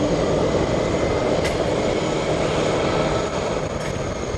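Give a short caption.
An MD-80-series jet with rear-mounted Pratt & Whitney JT8D engines landing and rolling out on the runway, with a steady low engine rumble.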